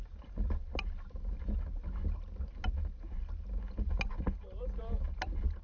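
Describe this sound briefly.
Outrigger canoe being paddled.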